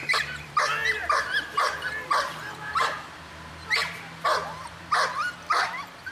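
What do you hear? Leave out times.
An upset dog barking.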